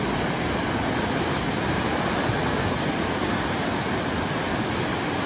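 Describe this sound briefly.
Lake Michigan waves breaking and washing up onto a sandy beach: a steady, unbroken rush of surf.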